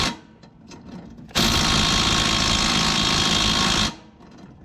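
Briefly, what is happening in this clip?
Milwaukee M18 impact driver hammering in reverse on a lawnmower blade bolt, in three runs.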